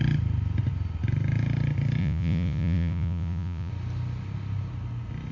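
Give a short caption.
Small child's dirt bike engine running, its note rising and falling with the throttle.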